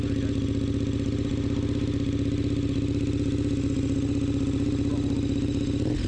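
KTM 1290 Super Duke R's 1301 cc V-twin, fitted with an aftermarket slip-on exhaust, idling steadily just after being started, then beginning to rise in revs right at the end.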